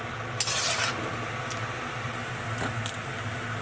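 Metal spatula scraping against a wok and clinking on a ceramic bowl as stir-fried tomatoes are scooped out: one scrape about a second in, then a few light knocks near the end. A steady low hum runs underneath.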